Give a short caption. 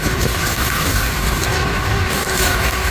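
Electric whine of an RC crawler's brushless motor and geared drivetrain running at steady throttle.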